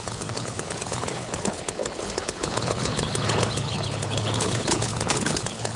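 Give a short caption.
Forest logging noise.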